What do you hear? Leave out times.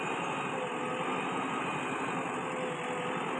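JCB 3DX backhoe loader's diesel engine running steadily as the machine creeps forward, with a steady whine over the engine note.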